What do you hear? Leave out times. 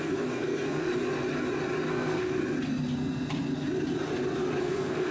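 Commercial gas wok burner running at full flame under a wok.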